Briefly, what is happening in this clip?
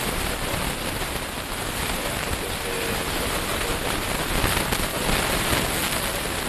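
Loud, steady rushing noise like heavy static fills the whole stretch, with no distinct events, and covers any speech under it.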